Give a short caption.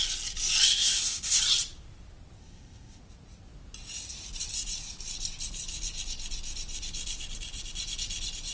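Steel knife blade (a Masamoto) scraping back and forth over a wet Naniwa Professional (Chosera) 600-grit whetstone in fast, steady sharpening strokes.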